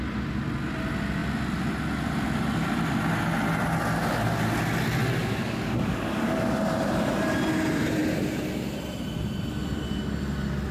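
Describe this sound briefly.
Diesel farm tractors driving past one after another on a tarmac road, each engine growing louder as it approaches and fading as it goes away, with tyre noise.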